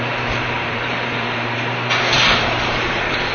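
Thyssenkrupp Signa4 elevator car doors sliding open, a brief rush of sound peaking about two and a half seconds in, over a steady low hum.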